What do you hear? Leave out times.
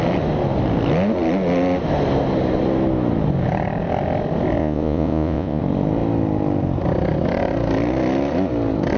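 Dirt bike engine heard close from a camera on the bike, revving up and down over and over as it is ridden hard around a motocross track.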